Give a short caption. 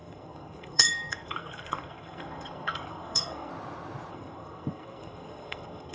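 A paintbrush rinsed in a glass jar of water.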